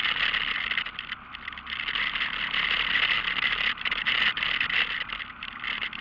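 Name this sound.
vehicle engine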